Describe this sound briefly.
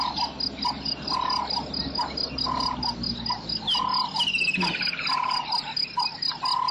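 Bush ambience.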